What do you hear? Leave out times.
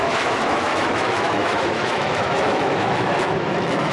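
Mitsubishi F-15J fighter's twin afterburning turbofan engines, a loud, steady jet sound with a crackling edge as the jet banks past overhead. The pitch sweeps slowly down and back up as it goes by.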